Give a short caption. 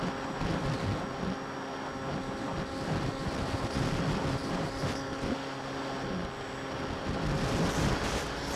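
A model aircraft's motor and propeller heard from the onboard camera, with wind noise on the microphone.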